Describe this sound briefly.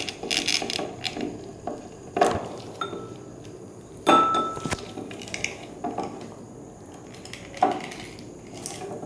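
A plastic syringe knocking and clinking against the inside of a glass beaker in irregular taps, with a few short glassy pings.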